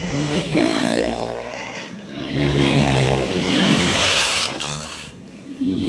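Small underbone racing motorcycles passing close one after another under hard throttle, their engines running at high revs. The sound is loudest from about two and a half to four and a half seconds in, dips briefly, then swells again as the next bike arrives near the end.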